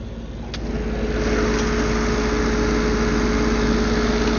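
A Lincoln Electric Dual Maverick 450 welder's Perkins 403D-11 three-cylinder diesel engine running at a steady speed. A click comes just under a second in, and the engine grows louder as the service door is opened, letting out the noise the closed case holds in.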